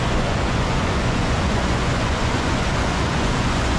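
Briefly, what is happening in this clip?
Large river waterfall rushing, a loud, steady wash of falling water that doesn't change.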